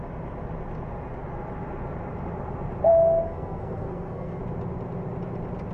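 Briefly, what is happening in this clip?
Steady engine and road noise inside a moving car, cut off abruptly and replaced by the steady drone of a semi-truck's cab at highway speed.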